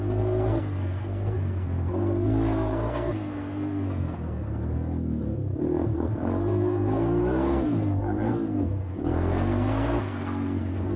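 Honda 400EX's air-cooled single-cylinder four-stroke engine revving as the quad is ridden, its pitch rising and falling over and over with the throttle, with a brief dip in power a little after eight and a half seconds in.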